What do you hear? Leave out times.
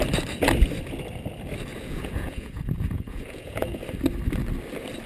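Mountain bike riding fast down a dirt forest trail: tyres rumbling over the dirt and wind buffeting the microphone.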